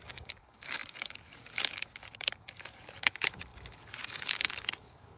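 A hand rummaging through loose railroad ballast stones, with irregular clicks and short scraping crunches as the rocks knock and grind against each other.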